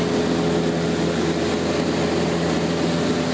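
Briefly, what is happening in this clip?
American Champion Decathlon's four-cylinder engine and propeller running steadily, heard from inside the cockpit.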